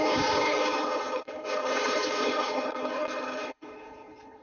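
Train whistle sounding a long, loud chord of several notes over the rush of the passing train, then fading out about four seconds in.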